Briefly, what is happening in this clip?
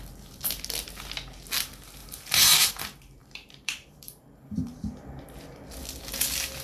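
Plastic bubble wrap crinkling and crackling in irregular handfuls as it is slit with a knife and pulled off a small cardboard box.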